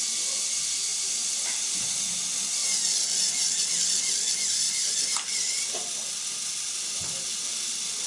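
Small Lego Technic electric motor whirring through its gears as the truck's tipping bed is raised and lowered, with a few light plastic clicks.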